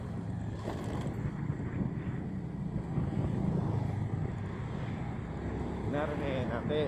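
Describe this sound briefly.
Steady low drone of the engine of the vehicle carrying the camera, with road noise, as it travels along at an even speed.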